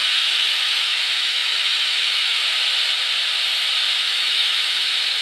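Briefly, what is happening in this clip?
Angle grinder with a thin cutting wheel running steadily while the side of the disc grinds the cut end coil of an air rifle mainspring flat, throwing sparks.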